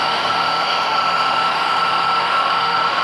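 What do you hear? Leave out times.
Model train of diesel locomotives and passenger cars running past: a steady whirring rush of motors and wheels on the track.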